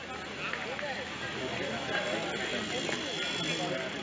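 Indistinct chatter of several overlapping voices, players and onlookers at a cricket match, with no single clear speaker.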